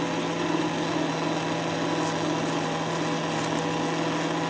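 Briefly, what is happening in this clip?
Countertop blender motor running steadily at one speed with an even hum, blending a thick sauce of yellow chili, fresh cheese, milk and salted crackers.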